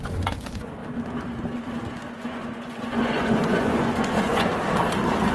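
Hotteok frying and sizzling on an oiled griddle under stainless steel dome lids, with sharp metal clinks as the lids are lifted and set down; the sizzling gets louder about two and a half seconds in.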